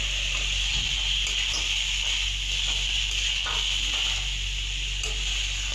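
Soaked rice frying in oil in a metal pan: a steady sizzle, with a metal spatula scraping and clicking against the pan now and then as the rice is stirred with the spice paste.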